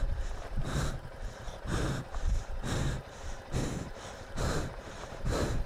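A man breathing hard and rhythmically close to the microphone, one loud breath about every second. The panting is deliberately heavy, staged to sound tense.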